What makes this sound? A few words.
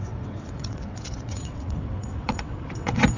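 keys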